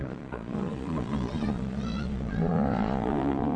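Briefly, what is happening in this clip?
Car engines driving past: one revs up.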